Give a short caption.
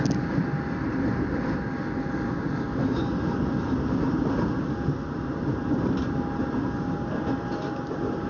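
Seoul Line 1 rheostat-control electric train running at speed, heard from inside the car.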